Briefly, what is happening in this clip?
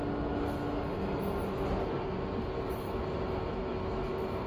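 A 2021 Gillig Low Floor 40-ft transit bus under way: its Cummins L9 diesel and Voith D864.6 automatic transmission drone steadily with a whine over road rumble.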